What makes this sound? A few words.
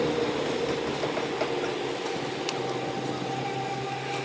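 engine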